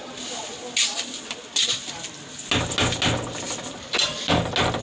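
Sandals slapping on a paved lane in footsteps, then two short bouts of rapid knocking and rattling at a wooden door, its metal latch clattering.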